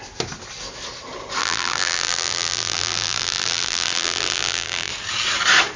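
A plastic paint shield is drawn down a wall through wet drywall joint compound under heavy outward pressure. It makes a steady scraping rub for about three seconds, and a click follows near the end.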